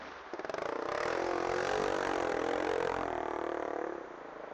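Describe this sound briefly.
Honda 400EX sport quad's single-cylinder four-stroke engine being ridden hard: it revs up and falls back again and again, with short throttle-off dips and spells held at steady revs.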